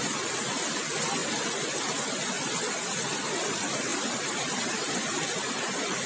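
Heavy monsoon rain pouring onto a wet asphalt road, a steady, even hiss of the downpour.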